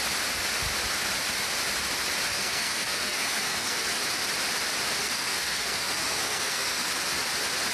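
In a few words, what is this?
waterfall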